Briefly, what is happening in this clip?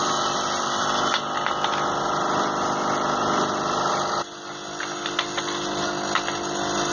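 Vibratory bowl feeder running: a steady electromagnetic hum with small metal parts rattling in the bowl, and occasional sharp clicks.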